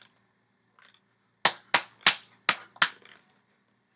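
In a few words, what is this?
hand slaps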